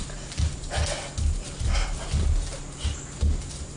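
Children's feet stomping and hopping on a floor while they dance, dull thumps coming about three times a second in an uneven rhythm.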